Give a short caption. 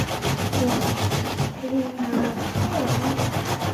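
Tomatoes being grated on a metal box grater, a steady run of quick scraping strokes.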